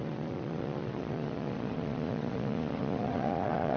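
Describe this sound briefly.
Football stadium crowd noise.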